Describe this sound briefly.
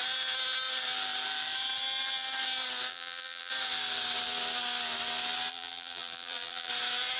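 Oscillating multi-tool running as its toothed blade cuts through aluminum tack welds: a steady buzzing whine that rises in pitch as it starts.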